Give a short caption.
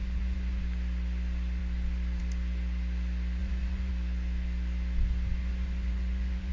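A few faint computer mouse clicks over a steady low electrical hum.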